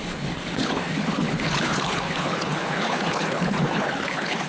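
Shallow water sloshing and lapping against a catamaran's fibreglass hull, with a few light knocks.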